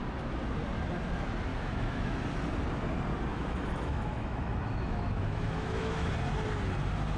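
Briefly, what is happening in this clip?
City street traffic.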